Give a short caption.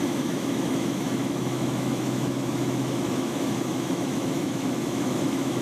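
Steady, loud drone of the Long-EZ chase plane's piston engine and pusher propeller, mixed with rushing airflow, heard from on board in level flight.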